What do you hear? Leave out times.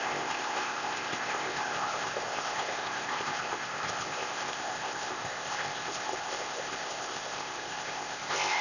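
A small stream cascading over rocks runs with a steady rush of water.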